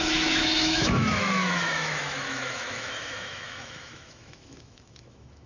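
A canister vacuum cleaner runs with a steady hum, then a sudden clunk about a second in, after which the motor winds down with a falling whine and fades out: the vacuum has choked on something it sucked up and stalls.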